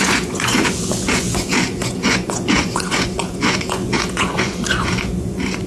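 A person chewing Doritos tortilla chips, crisp crunches coming about twice a second.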